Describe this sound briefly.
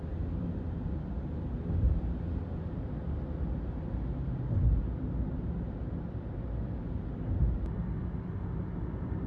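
Road and tyre noise from a moving car, heard inside the cabin.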